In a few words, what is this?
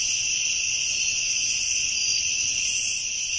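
cricket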